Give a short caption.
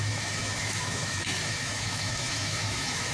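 Onion bhaji batter frying in hot oil in a kadhai: a faint steady sizzle with scattered sharp crackles and pops.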